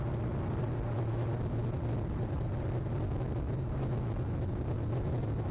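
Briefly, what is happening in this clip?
Steady low rumble with an even hiss over it, unchanging in level throughout: the outdoor ambience picked up by a wildlife camera's microphone.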